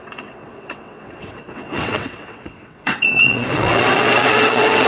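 A switch clicks about three seconds in, the cooler's flow-alarm buzzer gives a short beep, and the homemade TIG water cooler's 12 V diaphragm pump and fans start up and run with a steady hum. The beep stops as soon as the coolant starts moving.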